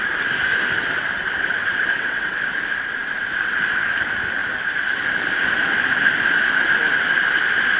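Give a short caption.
Small surf waves washing in over sand and around wading legs, with a steady high whine throughout.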